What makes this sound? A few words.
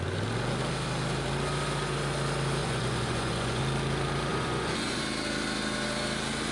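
bandsaw mill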